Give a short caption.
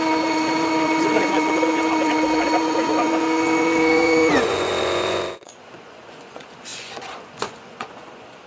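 High-pressure electric air pump inflating an inflatable boat through a hose: its motor spins up with a quick rising whine, runs at a steady pitch.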